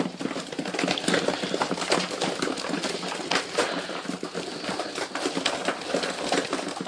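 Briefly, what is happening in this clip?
Domestic pigeons crowding to feed from a hand: a rapid, steady clatter of beaks pecking food, with pigeons cooing.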